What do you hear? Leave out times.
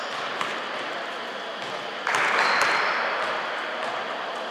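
Basketball game noise on an indoor court: a few brief high sneaker squeaks.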